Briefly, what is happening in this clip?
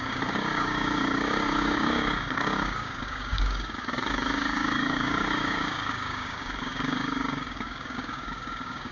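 2000 KTM 400 EXC four-stroke single-cylinder dirt bike engine pulling away and riding along a muddy track, with the throttle opening and closing.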